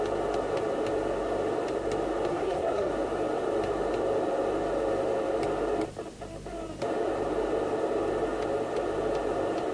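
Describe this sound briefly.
Domico Convoy 1 27/81 FM CB radio receiving with squelch open, giving a steady hiss of off-air receiver noise from its speaker as the channels are stepped.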